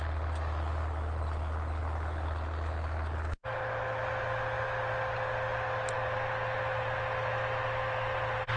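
Fendt Favorit 818 tractor's six-cylinder diesel working steadily under load while pulling a seed drill through a field. The sound drops out for an instant about three and a half seconds in, after which the engine is heard closer, with a steady hum and a clearer high tone over it.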